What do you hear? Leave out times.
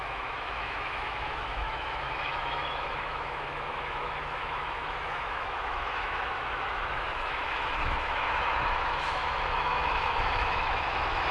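Class 47 diesel-electric locomotive 47712, its Sulzer twelve-cylinder engine running with a steady drone as it approaches hauling coaches, growing steadily louder until it draws level.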